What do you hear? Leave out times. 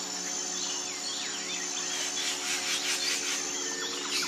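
Birds chirping over a steady background hum of insects.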